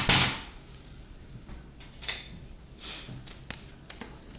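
An upturned metal cake pan knocks twice, sharply, on a plastic-wrapped countertop as a baked cake layer is turned out of it. Scattered light clicks and short crinkles of plastic wrap follow.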